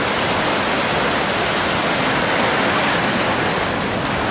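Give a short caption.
The wave from a cargo ship's sideways launch surging along a riverbank and breaking over wooden pilings.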